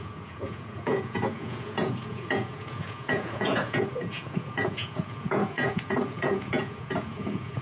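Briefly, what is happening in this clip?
Metal spatula scraping and clinking against a small wok as spice paste fries in oil: irregular clicks and scrapes over a light sizzle.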